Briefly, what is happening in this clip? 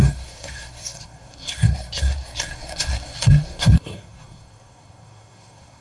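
Kitchen utensils knocking on a cutting board and bowl while a salad is prepared.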